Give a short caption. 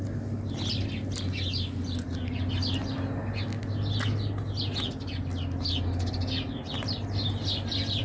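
Small birds chirping continuously in quick, overlapping calls, over a steady low hum, with a few sharp clicks.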